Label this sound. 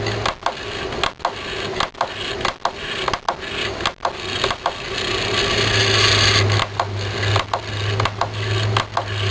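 CD player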